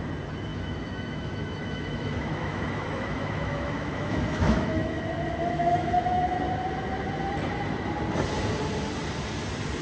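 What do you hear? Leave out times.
A c2c electric train's sliding passenger doors closing with knocks and thuds, over the train's steady low hum and a steady high tone. An electric train's motors whine slowly upward in pitch as it pulls away.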